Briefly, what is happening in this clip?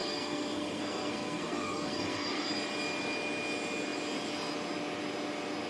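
APEX-J0713 CNC cutting machine running its round saw blade: a steady hum with a faint high whine from the spinning blade and spindle.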